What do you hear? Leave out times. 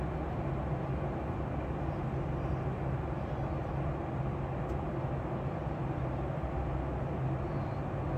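Steady cabin noise of an airliner in flight: a low droning hum under an even rush of air.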